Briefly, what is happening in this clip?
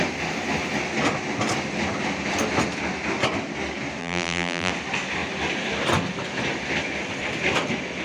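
Hitachi Zaxis 210F hydraulic excavator working as its bucket digs and scrapes soil: the diesel engine running steadily under load.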